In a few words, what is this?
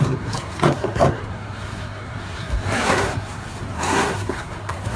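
fossil handling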